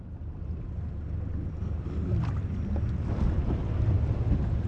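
Wind rumbling on the microphone on a boat's side, with seawater slapping against the hull and growing louder. Two brief splashes come midway.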